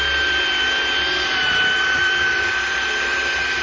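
ACDelco cordless mini polisher running on its low speed setting with its pad on the surface. The motor winds up at the start, then holds a steady high whine.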